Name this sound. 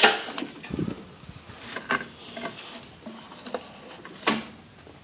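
metal clinks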